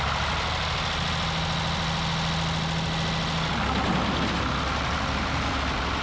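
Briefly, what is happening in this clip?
Ford 4000 diesel tractor engine running steadily as the tractor is driven, a low, even engine note throughout.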